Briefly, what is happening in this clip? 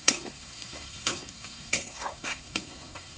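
Sliced onions with crushed ginger-garlic and turmeric sizzling in oil in a wok (kadai) while a spatula stirs and scrapes them: a steady frying hiss with frequent sharp clicks of the spatula on the pan.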